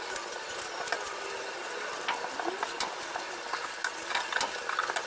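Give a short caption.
Wooden strips and clamp bars being handled and set down against each other: light, irregular clicks and knocks of wood on wood, about a dozen over the stretch.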